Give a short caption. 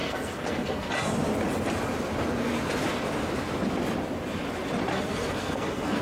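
Kicked freight cars, a bulkhead flatcar and a lumber-loaded centerbeam flatcar, rolling freely along the yard track with a steady rumble and scattered sharp clicks from the wheels over the rail joints.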